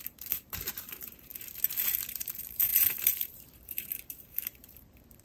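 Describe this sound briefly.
Glass crystal bicones and green aventurine beads on gold-tone wire links clinking and rattling against each other as the beaded cluster necklace is handled, with scattered small clicks.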